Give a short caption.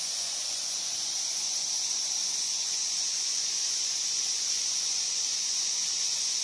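A steady, high-pitched insect drone, of the kind cicadas make in tropical forest, runs over the constant rush of a jungle waterfall.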